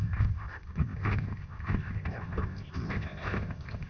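Wind buffeting the microphone of a camera mounted on a sit-on-top surf kayak, a heavy steady rumble, with sea water sloshing and splashing around the hull and paddle blades in short irregular bursts.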